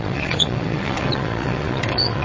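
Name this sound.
boat engine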